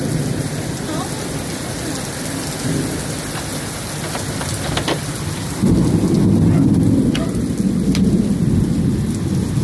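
Steady rain in a thunderstorm; about five and a half seconds in, a deep thunder rumble sets in suddenly and keeps rumbling loudly.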